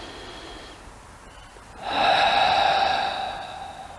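A man breathing out audibly through an open mouth: a long, breathy sigh that starts about two seconds in and fades over a second and a half.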